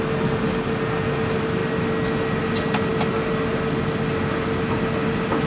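Airbus A380 cabin noise at the stand: a steady low rush of air-conditioning and aircraft systems with a steady hum that cuts off suddenly near the end. A few faint clicks about halfway through.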